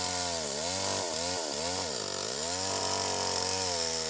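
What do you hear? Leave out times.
Stihl MS 381 two-stroke chainsaw running at high revs while ripping lengthwise through a large red meranti log. The engine pitch dips and recovers over and over as the chain loads up in the cut.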